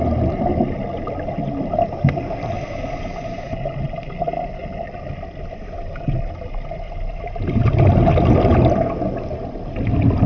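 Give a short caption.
Underwater scuba breathing.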